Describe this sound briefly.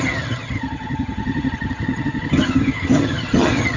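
BMW F750GS/F850GS parallel-twin engine breathing through an Akrapovič slip-on silencer.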